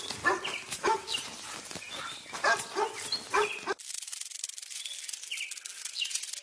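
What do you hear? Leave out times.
Several different animal calls cut one after another: a dog's sounds first.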